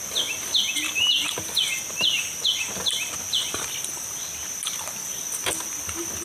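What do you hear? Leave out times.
Rural outdoor ambience.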